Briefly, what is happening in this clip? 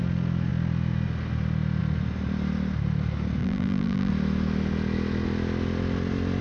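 KTM Duke 390's single-cylinder engine through an Akrapovic Racing Line exhaust, under way on a winding road. The engine note rises and falls with the throttle, with several brief dips where it drops away and picks up again.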